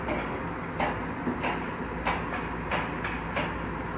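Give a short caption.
Diesel machinery running steadily.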